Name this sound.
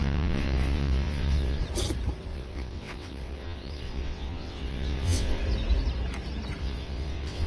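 birds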